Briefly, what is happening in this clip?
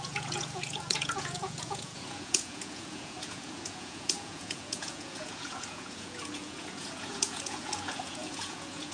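Hands squeezing and rubbing raw pig intestines in an aluminium basin of water, with irregular splashing, trickling and dripping.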